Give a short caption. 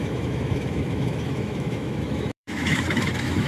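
Rice combine harvester running under load, its engine and crawler tracks making a steady clattering noise as it cuts flattened, waterlogged rice, with a tracked grain trailer running alongside.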